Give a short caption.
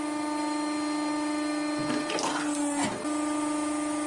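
A hydraulic press runs with a steady motor-and-pump whine. Hard objects crushed under its ram, billiard balls and hard plastic among them, crack and snap sharply in clusters several times.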